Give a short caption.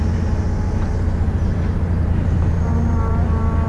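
Ford 555E backhoe's diesel engine running steadily.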